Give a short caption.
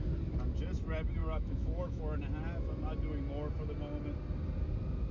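Mid-mounted 5.2-litre V12 of a 1989 Lamborghini Countach 25th Anniversary heard from inside the cabin while driving.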